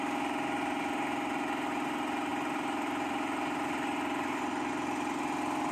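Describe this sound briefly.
A small air compressor running steadily with a hum, under the hiss of a paint spray gun spraying.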